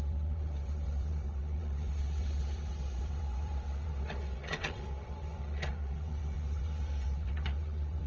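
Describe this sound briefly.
Hitachi Zaxis 110 MF excavator's diesel engine running steadily under digging load, a deep rumble with a hydraulic whine that comes and goes. A few sharp clanks sound now and then as the bucket works the trench.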